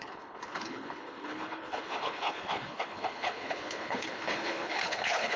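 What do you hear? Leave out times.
A car crashing into the back of a parked truck: a run of irregular clatters and scrapes that grows denser.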